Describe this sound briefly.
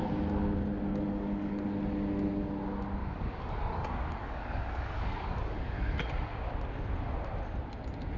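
Wind rushing over an action camera's microphone and tyre noise while riding a mountain bike beside traffic, with passing vehicle engines.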